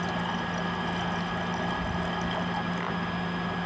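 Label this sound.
water pouring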